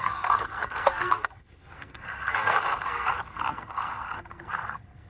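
A plastic toy dump truck loaded with soil scraping and crunching over loose dirt in two stretches, a short one and then a longer one, with a brief pause between.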